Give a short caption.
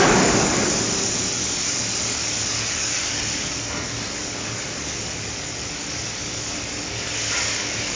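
5-tonne fully hydraulic closed-die forging hammer striking hot metal in the die.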